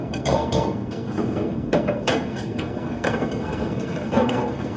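Metal ladle knocking and scraping irregularly against a large steel kadai while a thick corn curry is stirred, over a steady background noise.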